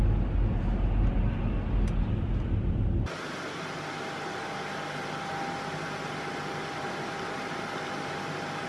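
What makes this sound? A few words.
coffee machine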